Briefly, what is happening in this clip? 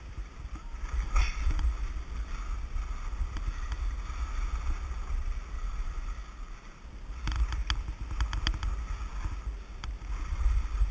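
Wind buffeting the microphone of an action camera carried by a moving skier, with skis hissing and scraping over the snow, swelling and fading with each turn.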